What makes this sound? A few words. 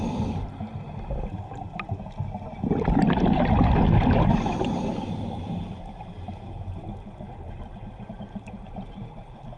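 scuba bubbles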